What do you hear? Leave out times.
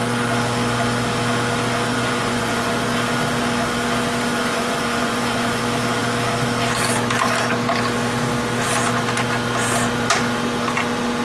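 VHS transport of an LG V194H DVD/VCR combo spooling a T-120 cassette at high speed, a steady motor hum with a few level tones.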